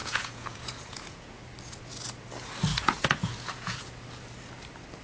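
Chipboard and fabric being handled and shifted on a cutting mat: scattered paper rustles and light taps, with a cluster of louder knocks about halfway through.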